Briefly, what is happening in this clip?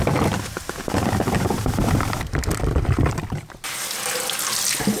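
Kitchen tap running over mushrooms in a plastic colander at a stainless steel sink, with many small knocks as the mushrooms tumble while being rinsed.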